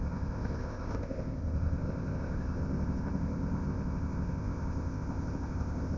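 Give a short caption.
1984 Mack R600's 237 inline-six diesel running through a 5-inch straight pipe while pulling a loaded grain trailer, heard from inside the cab.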